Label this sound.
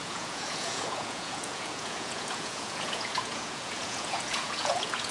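pool water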